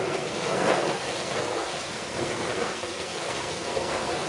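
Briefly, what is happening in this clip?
Lava fountaining from a volcanic vent: a continuous rushing noise full of crackling spatter from falling lava clots, with several brief louder surges.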